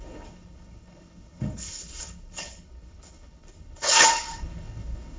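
Handling noise as a flat LED monitor panel is lifted from its polystyrene foam packing tray: scattered knocks and rubbing scrapes, with a thump about one and a half seconds in and the loudest scrape, with a slight squeak, about four seconds in.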